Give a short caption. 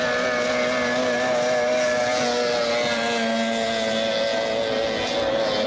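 Several 30 hp outboard-powered tunnel racing boats running flat out, a steady, loud engine whine from more than one motor at once. As the nearest boat goes by.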